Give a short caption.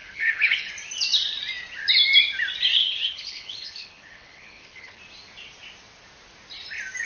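Several birds chirping and singing: quick, high chirps and trills that come in bursts, with a few short lulls between them.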